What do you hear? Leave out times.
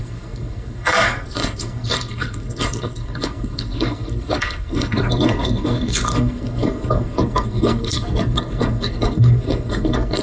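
Chewing and lip smacking as someone eats cooked vegetables and rice by hand.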